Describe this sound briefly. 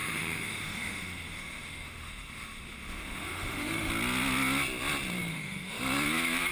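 Supermoto racing motorcycle engine heard from on the bike, revving hard and dropping off again and again, its pitch repeatedly climbing and falling as the rider accelerates and backs off through the course, with a rush of wind noise.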